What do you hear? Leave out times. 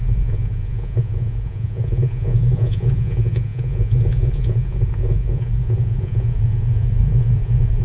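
Low, steady rumble of a car heard from inside its cabin as it moves off slowly, with a few faint clicks.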